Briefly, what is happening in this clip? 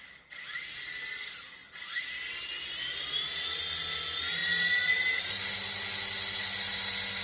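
V-Max HX708 toy RC helicopter held in the hand, its electric motors and coaxial rotors spinning up: two short blips of throttle.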